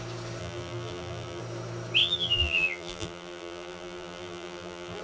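A single short whistle about one and a half seconds in, jumping up in pitch and then sliding down. A steady low hum cuts off just after it.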